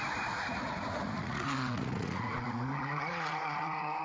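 Rally car engine running hard at high revs. Its note drops about two seconds in as the car slows, then climbs again as it accelerates away.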